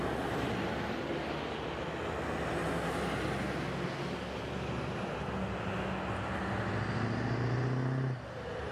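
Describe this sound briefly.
Heavy trucks passing close by one after another, their diesel engines running and tyres rolling on the road.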